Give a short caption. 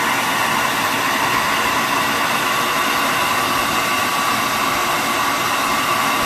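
Handheld hair dryer running steadily: a constant rush of blown air with a steady high whine from its motor.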